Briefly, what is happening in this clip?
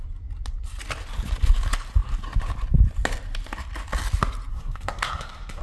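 Blue-and-gold macaw tearing and crunching a cardboard tube with its beak: irregular rips, snaps and crackles with short pauses between bouts.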